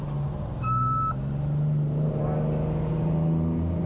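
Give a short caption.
Semi truck's diesel engine running at low speed, a steady drone whose pitch shifts a few times as the truck moves through the lot, with a faint high whine rising and falling.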